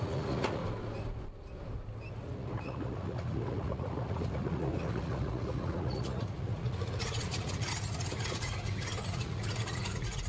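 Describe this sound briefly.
Bass boat's outboard motor running in gear as the boat is powered onto its trailer, a steady low hum with the propeller churning the water.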